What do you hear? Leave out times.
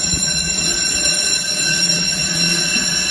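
Building fire alarm bells ringing without a break during a fire alarm test: a loud, steady, high ring with several overtones held together.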